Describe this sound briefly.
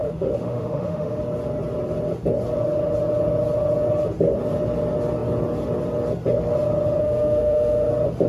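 Electrolux LAC17 top-loading washing machine agitating a load of blankets.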